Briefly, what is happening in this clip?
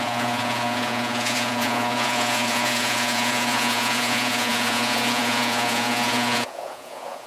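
Electric garage door opener running as the door rises.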